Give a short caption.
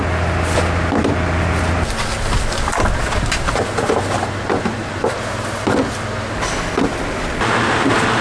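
Cardboard pizza boxes being folded and stacked: a string of sharp cardboard slaps, creases and taps.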